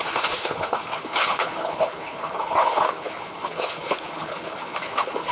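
Hands rubbing and squeezing marinade into a raw whole chicken: irregular wet squishes and small slaps of skin.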